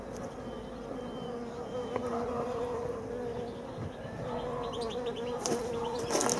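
A buzzing insect, a faint steady hum that wavers slightly in pitch, starting about one and a half seconds in.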